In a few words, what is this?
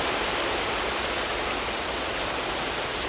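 rain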